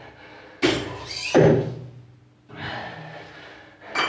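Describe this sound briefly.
A loaded barbell.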